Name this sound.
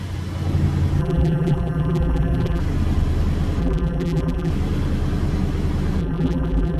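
car exhaust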